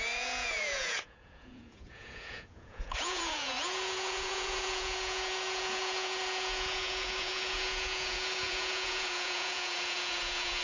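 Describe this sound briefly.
Handheld power drill boring into the joint where a diagonal wooden brace meets a fence post.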